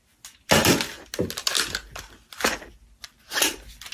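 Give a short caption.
Spring-powered Nerf foam-dart blaster being fired and re-primed.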